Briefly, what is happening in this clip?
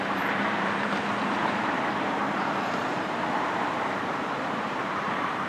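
Steady outdoor din of distant vehicle traffic, with a faint low engine hum coming and going.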